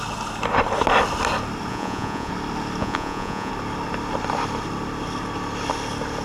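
Small motorboat's engine running steadily while the boat is under way, with a few sharp knocks about half a second in.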